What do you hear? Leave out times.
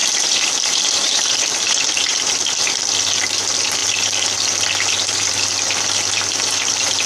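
Oil sizzling steadily around wild betel leaf (lá lốt) rolls shallow-frying over low-medium heat, with scattered small pops and crackles.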